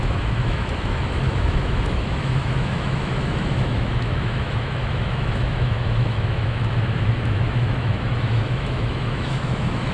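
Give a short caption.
Steady wind rushing over the camera microphone in flight under a tandem paraglider, a constant noisy roar with a low rumble.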